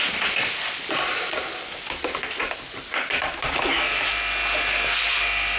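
Clicks and handling noise as a plug goes into a wall socket. About three and a half seconds in, an aquarium air compressor rated at 60 litres per minute starts up and runs with a steady electric hum. A sharp knock comes near the end.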